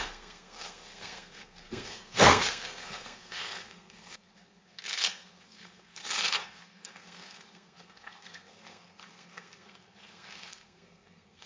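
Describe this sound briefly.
Cardboard box being opened.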